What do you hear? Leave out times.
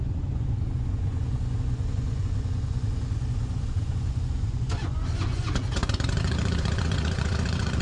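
Motorcycle engine idling with a steady low rumble.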